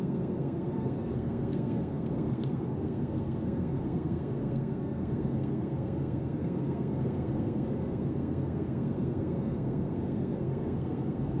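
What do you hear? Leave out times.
Steady cabin noise of a Boeing 737-800 in flight, heard from a seat over the wing: the CFM56 engines and rushing air make a loud, even rumble with most of its weight low and no change in level.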